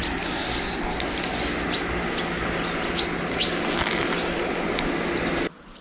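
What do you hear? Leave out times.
Birds chirping over a steady outdoor background, with scattered small clicks.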